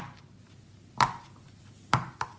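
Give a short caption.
Silicone pop-it fidget toy, its bubbles pushed through one at a time by fingertip: about ten sharp pops at irregular spacing.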